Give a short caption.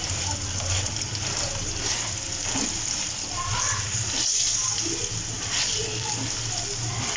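Boiled potatoes and ground spices sizzling in hot oil in a nonstick frying pan, turned with a silicone spatula, with scattered scrapes and knocks.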